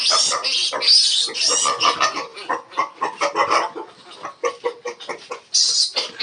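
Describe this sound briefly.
Three-day-old piglets squealing over and over in shrill, wavering cries. They are distressed from being handled for their injections.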